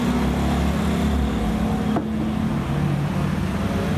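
A Honda Civic sedan's engine and exhaust as the car drives slowly past: a loud, steady low drone whose pitch shifts slightly as it goes by.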